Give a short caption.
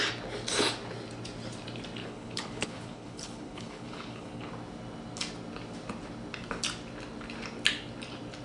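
A person chewing a mouthful of soft omelette rice with melted cheese, with scattered small clicks over a faint steady hum.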